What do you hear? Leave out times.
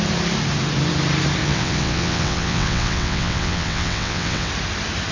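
Road traffic on a wet street: a steady hiss of tyres on wet asphalt.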